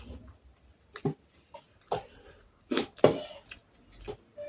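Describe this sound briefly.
Metal spoon clinking and scraping inside a steel-lined insulated food jar while food is scooped out: a handful of sharp clinks and scrapes with short gaps between them.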